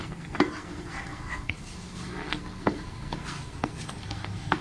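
Thick tomato ketchup simmering in a pan and being stirred with a spoon: faint, scattered sharp pops as bubbles burst in the thickened sauce, with light stirring.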